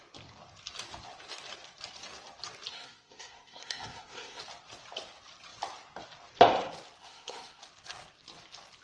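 Hands kneading soft, oily bread dough in a bowl: irregular wet squelching and slapping as the freshly added oil is worked in, with one louder thump about six and a half seconds in.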